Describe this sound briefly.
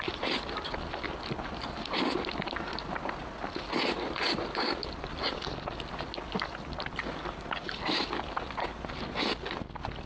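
A person slurping wide noodles coated in sesame sauce.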